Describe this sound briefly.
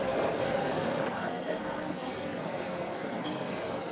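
Automatic roti-making machine running: a steady mechanical clatter of rollers and conveyors with a sustained squealing tone.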